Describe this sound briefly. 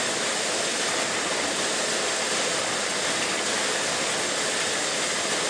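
Four-post servo-hydraulic road simulator running under a pickup truck.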